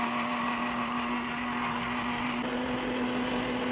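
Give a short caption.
Countertop blender motor running steadily as it purées a tomato and chile mixture.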